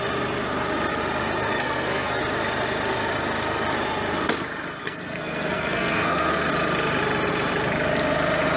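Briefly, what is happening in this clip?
Massey Ferguson 1433 compact tractor's diesel engine running steadily under load while skidding logs.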